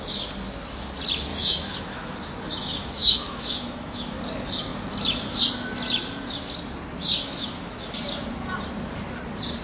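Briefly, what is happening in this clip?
Birds chirping in short, irregular calls, over a steady low background.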